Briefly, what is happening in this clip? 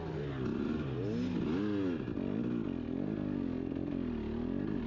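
KTM 300 XC-W TPI two-stroke single-cylinder dirt bike engine revving up and down over and over as the throttle is opened and shut.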